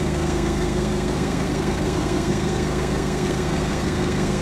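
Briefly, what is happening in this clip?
Narrowboat's diesel engine running steadily at low revs, an even low throb with a regular beat.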